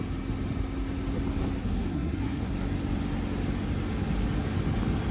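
A car driving: a steady low engine and road rumble, with a faint steady hum through the middle.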